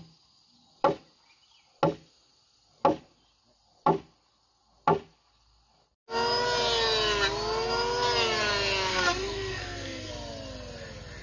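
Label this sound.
wood striking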